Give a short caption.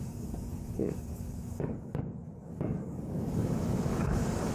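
Aerial fireworks bursting.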